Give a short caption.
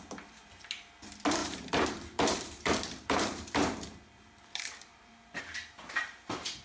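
Ball-peen hammer striking the wooden form set inside a hardened homemade cement forge body, knocking the wood out.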